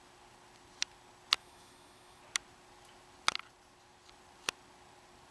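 Scattered sharp clicks, about six at uneven intervals, one of them a quick run of three about three seconds in, over a faint steady hum.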